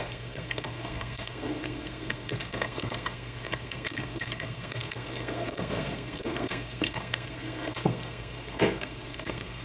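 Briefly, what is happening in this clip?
Lock pick clicking and scraping against the pin stacks of a Sargent six-pin padlock under tension during single-pin picking.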